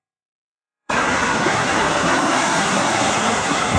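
Silent for about a second, then a steady outdoor background noise, an even hiss and rumble, with one brief low thump near the end.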